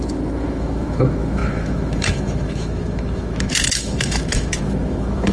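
Handling noise from the phone camera being moved and repositioned: a few scattered clicks and light knocks, with a cluster of sharper clicks about four seconds in, over a steady low hum.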